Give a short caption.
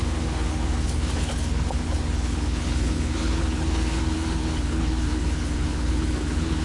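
German yellow jackets (Vespula germanica) buzzing in flight around their nest entrance.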